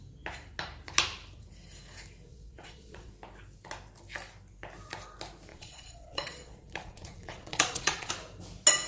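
A metal spoon stirring a thick mixture of melted chocolate and chopped peanuts in a glass bowl, clinking and scraping against the glass. There is a run of louder clinks near the end.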